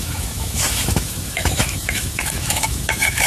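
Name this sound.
spoon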